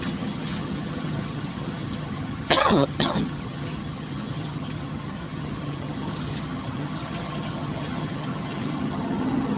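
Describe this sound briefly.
Steady low hum of road traffic.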